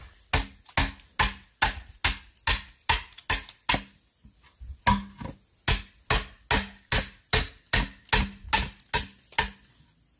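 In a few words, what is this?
chopping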